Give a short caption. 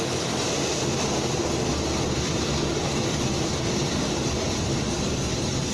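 Passenger train running on the rails, heard from an open coach door: a steady, loud rush of wheel-and-rail noise and wind.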